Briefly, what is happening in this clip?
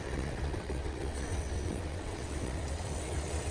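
Canadian National freight train's cars rolling past at close range: a steady rumble of steel wheels on the rails, with brief high wheel squeals now and then.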